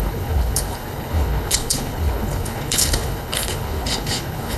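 Snow crab leg shells being cracked and picked apart by hand and the meat eaten: a scattering of short, sharp cracks and clicks, some in quick pairs, over a low steady hum.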